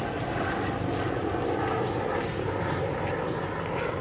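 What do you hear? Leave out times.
A steady low engine hum under a wash of background noise.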